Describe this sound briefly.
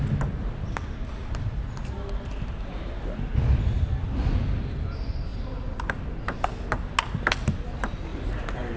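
Table tennis ball striking paddles and table in a long back-and-forth warm-up rally.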